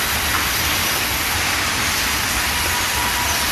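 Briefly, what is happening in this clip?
Large industrial band sawmill running steadily, with a constant low rumble and hiss as logs are fed through and cut.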